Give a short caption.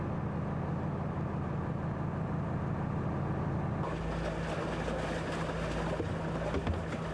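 Fishing boat's engine running with a steady hum.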